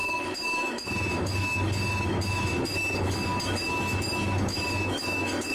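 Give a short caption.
Temple bells ringing rapidly and continuously during an arati: clear ringing tones over a dense metallic clatter with a steady fast pulse.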